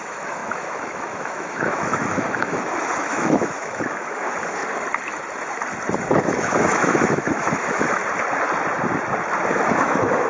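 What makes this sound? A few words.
waves and wind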